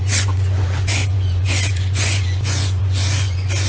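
Aerosol spray-paint can spraying blue paint in short bursts, about two a second, each a brief hiss. A steady low hum runs underneath.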